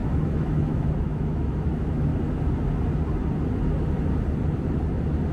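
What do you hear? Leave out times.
Airbus A319 cabin noise in flight: a steady drone of jet engines and rushing air, with a low hum that does not change.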